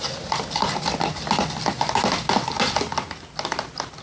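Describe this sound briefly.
Plastic spoons stirring a thick glue-and-baking-powder slime mixture in plastic tubs, clicking and scraping against the tub sides in rapid runs of clicks, broken by a few short pauses.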